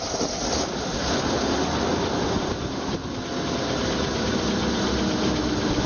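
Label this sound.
car engine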